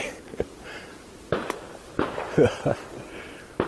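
Distant shotgun fire from several hunters around a lake: about five sharp, irregularly spaced shots in four seconds, each with a short echoing tail.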